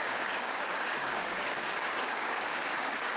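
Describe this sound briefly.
Audience applauding steadily.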